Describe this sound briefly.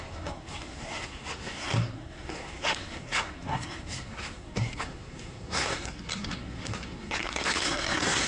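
Clear plastic packaging bag crinkling as gloved hands handle it. A few light taps come first.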